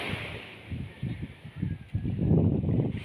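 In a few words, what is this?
waves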